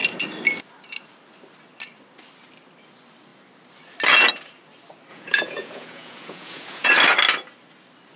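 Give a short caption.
Shards of a shattered tempered-glass tabletop clinking and clattering against each other as they are handled: a few faint clinks.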